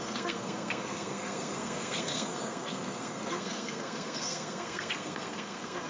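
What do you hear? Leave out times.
Insect chorus: a steady high-pitched drone.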